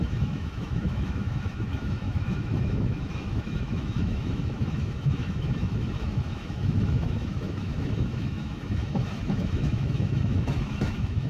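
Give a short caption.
Awam Express passenger train running along the line, heard from aboard: a steady rumble of wheels on the track.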